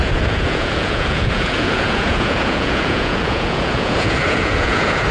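Ocean surf washing and foaming over rock ledges, a steady rush that swells louder about four seconds in, with wind rumbling on the microphone.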